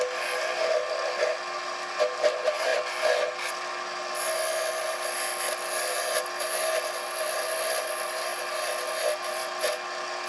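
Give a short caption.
Wood lathe running with a steady hum while a turning tool cuts and scrapes a spalted cherry goblet stem.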